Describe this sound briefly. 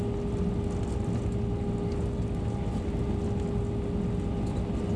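Airbus A320 cabin noise during the landing roll-out: a loud, steady rumble of engines and wheels on the runway, with a steady hum running through it.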